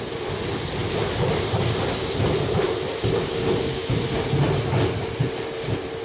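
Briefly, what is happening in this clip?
Nagoya Municipal Subway 3050 series six-car electric train pulling out and running past the platform, its wheels clicking over rail joints over a steady hum.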